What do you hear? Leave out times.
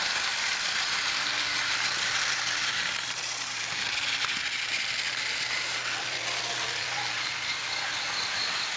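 Battery-powered Thomas Trackmaster toy train running steadily along its track: a continuous even whirring noise with a low steady hum underneath.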